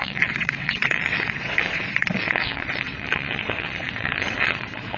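Clear plastic bubble-wrap packaging crinkling and crackling as fingers handle and unwrap it, with irregular sharp crackles, the loudest about one, two and three seconds in.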